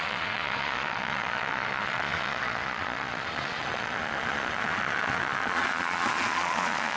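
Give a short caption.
Twin rear-engined business jet taxiing past at low power.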